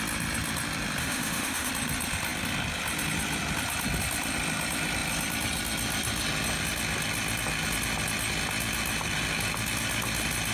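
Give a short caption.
Two Stihl 088 two-stroke chainsaws running steadily together, driving a long bar through a redwood log on a double-ended Alaskan chainsaw mill.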